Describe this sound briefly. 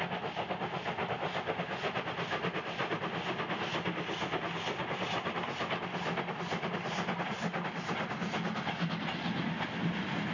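Lancashire & Yorkshire 0-6-0 saddle tank steam locomotive working hard as it approaches and passes.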